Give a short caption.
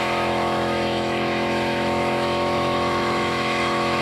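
Holden VP Commodore's 5.0-litre V8 held at steady high revs through a long burnout, its rear tyres spinning in a cloud of smoke.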